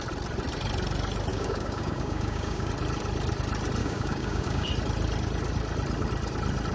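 Tractor's diesel engine running steadily, a little louder from about half a second in.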